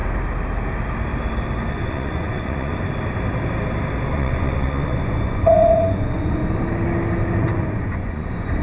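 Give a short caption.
Semi-truck's diesel engine and road noise heard steadily from inside the cab, with a handful of thumps and knocks.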